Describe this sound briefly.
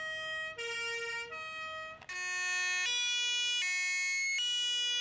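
A combine harvester's diesel engine rumbling as it passes.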